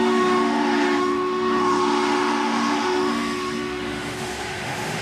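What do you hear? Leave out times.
Miniature live-steam model of a Union Pacific Big Boy 4-8-8-4 locomotive running with a steady hiss of steam.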